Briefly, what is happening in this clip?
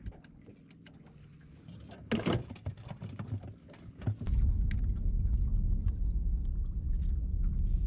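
Wind buffeting the camera microphone.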